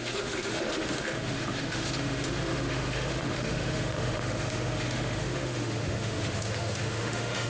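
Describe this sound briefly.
A Massey Ferguson 3085 tractor's diesel engine running steadily under load as it pulls a disc harrow through corn stubble.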